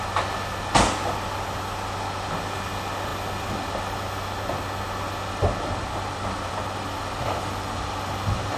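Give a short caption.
A crane's engine running steadily at a low hum.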